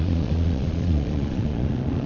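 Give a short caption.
Mark VII GT-300 automatic car wash running.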